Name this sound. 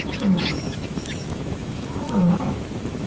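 lion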